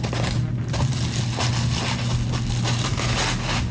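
Plastic wrapping and a paper bag crinkling and rustling as they are handled, in irregular crackles.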